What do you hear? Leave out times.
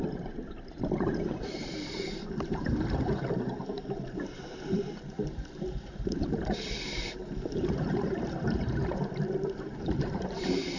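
Scuba dive heard through an underwater camera housing: a steady muffled low rumble of water.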